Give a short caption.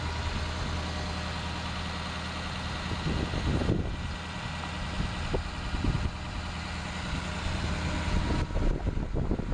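A Ford F-450 Super Duty dump truck's engine idling steadily.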